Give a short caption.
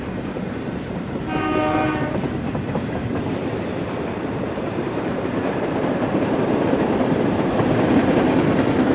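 BNSF intermodal freight train rolling past.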